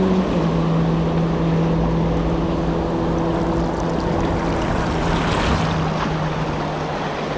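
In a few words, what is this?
engine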